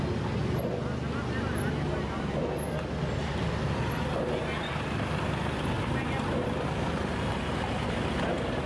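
Street traffic: motor scooter and car engines running at low speed over a steady low rumble, with people's voices in the background.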